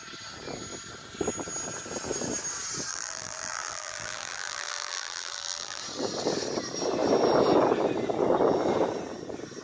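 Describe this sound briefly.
A 10-blade alloy electric ducted fan on a 3000 kV inrunner motor whines in flight in a model MiG-15 jet.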